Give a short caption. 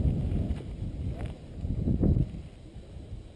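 Wind rumble on an action camera's microphone and a mountain bike rattling over a sandy dirt trail, with scattered sharp clicks from bumps.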